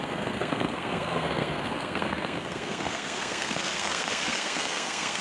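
Steady heavy rain, a dense patter of many drops hitting a surface.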